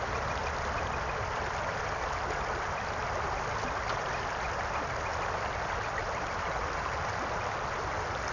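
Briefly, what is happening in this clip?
Shallow river water running steadily over stones close to the microphone, an even rushing with no change in level.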